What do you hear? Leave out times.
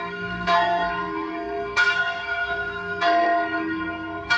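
A bell tolling at an even pace.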